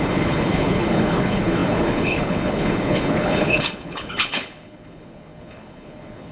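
A locomotive being uncoupled from a passenger carriage: steady loud mechanical train noise with a few clicks, which drops away sharply about four seconds in, followed by a few quick metallic clinks of the coupling gear.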